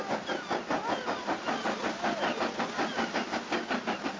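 BR Standard Class 4 2-6-4T steam tank engine working a train away, its exhaust beating in a rapid, even chuff from the chimney.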